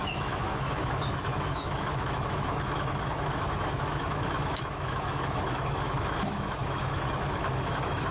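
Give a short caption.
Diesel railcar engines idling steadily.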